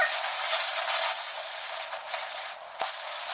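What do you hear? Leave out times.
Oxy-fuel cutting torch hissing steadily as it burns through a steel disc-harrow part, with scattered pops and crackles from the sparks and slag blowing out of the cut.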